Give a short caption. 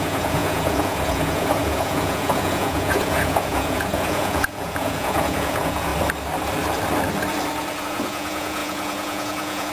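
Predom Polar Westa 85 front-loading washing machine washing: the drum turns the wet, soapy load with a steady motor hum.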